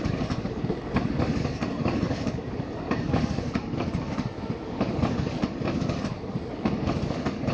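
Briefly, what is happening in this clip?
ICF passenger coaches rolling past close by, their wheels clattering over the rail joints in a quick, repeating clickety-clack.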